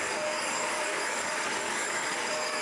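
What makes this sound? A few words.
carpet washer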